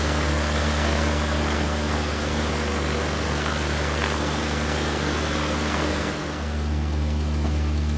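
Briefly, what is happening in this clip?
Viking 130 aircraft engine, a Honda-based four-cylinder, running steadily with its propeller turning.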